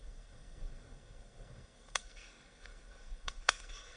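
Shotgun shots some way off: one crack with a short echo about halfway through, then two in quick succession near the end. A low rumble comes before them.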